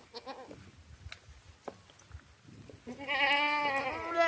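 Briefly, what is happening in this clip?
A goat bleating.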